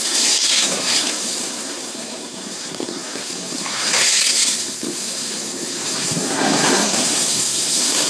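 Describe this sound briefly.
Snowboard sliding and scraping over packed snow, a rushing hiss that swells and fades, with wind on the microphone.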